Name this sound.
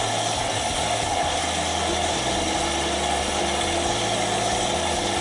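washing machine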